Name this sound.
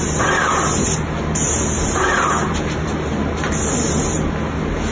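paint sprayer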